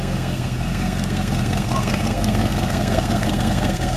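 V8 engine of a C2 Chevrolet Corvette Sting Ray coupe running at low revs as the car drives slowly in, a steady low rumble.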